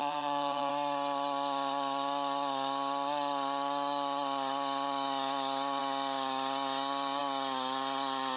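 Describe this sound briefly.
Custom-assembled chainsaw running at full throttle, cutting through a large log.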